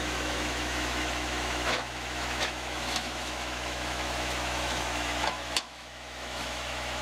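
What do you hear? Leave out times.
John Deere 2305 compact tractor's 24 hp diesel engine running steadily while the tractor drives and works its front loader.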